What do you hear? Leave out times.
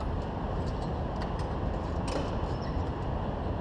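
Go-kart engines idling together as a steady low rumble, with a few faint clicks and taps over it.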